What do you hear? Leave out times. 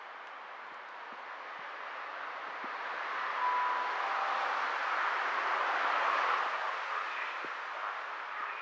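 Train running on the line through the station.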